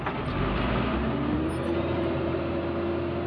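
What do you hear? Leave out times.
Motor grader's diesel engine running under load while the hydraulic control levers are worked.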